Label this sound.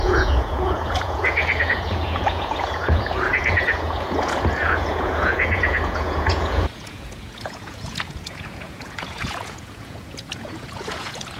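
frog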